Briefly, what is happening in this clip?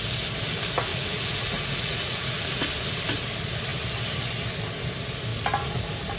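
Sliced pork belly frying in oil in a seasoned iron wok.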